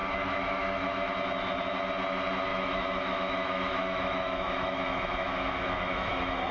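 Electric motor and propeller of a radio-controlled model airplane running steadily in flight, heard from a GoPro mounted on the plane, with a low wind rumble under the steady whine.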